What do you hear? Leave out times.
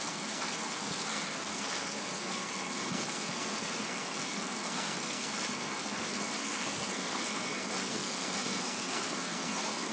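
Steady, even hiss of a wet, snowy city street: falling wet snow, slush and damp road noise blended together.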